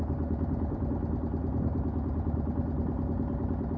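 A small boat's motor running steadily at an even pitch while crossing swift floodwater.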